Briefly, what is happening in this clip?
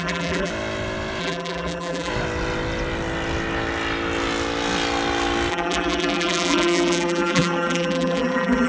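Engine of a radio-controlled Seagull de Havilland Gipsy Moth scale biplane model running steadily in flight.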